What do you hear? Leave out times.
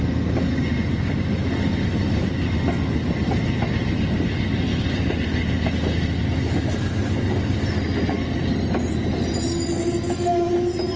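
Amtrak P42DC diesel locomotive and its passenger cars rolling past: heavy, steady engine rumble and wheels on rail.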